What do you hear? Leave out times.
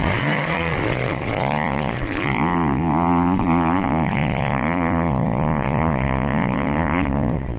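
Enduro motorcycles racing past one after another, their engines revving hard with the pitch climbing and dropping through throttle and gear changes.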